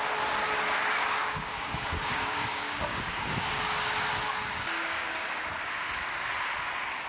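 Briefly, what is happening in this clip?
Road traffic: cars passing one after another, swelling and fading.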